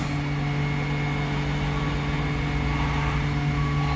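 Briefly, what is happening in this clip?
An engine runs steadily with a constant low hum.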